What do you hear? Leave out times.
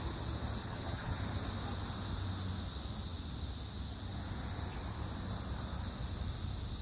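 Dense chorus of Brood X periodical cicadas: a loud, steady, high-pitched drone that does not let up. Road traffic rumbles underneath, swelling as vehicles pass.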